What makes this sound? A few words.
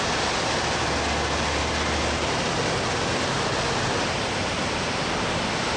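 rain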